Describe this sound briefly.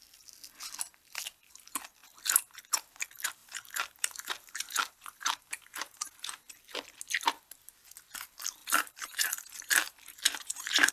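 A person chewing food close to the microphone, with a dense run of crisp, wet mouth clicks and smacks.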